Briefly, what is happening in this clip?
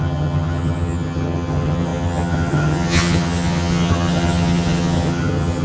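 A heavy road vehicle's engine running close by on the street.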